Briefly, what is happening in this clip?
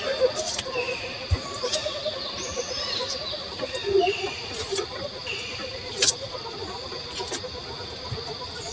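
RC crawler's Hobbywing Fusion SE brushless motor whining as the truck crawls over the trail.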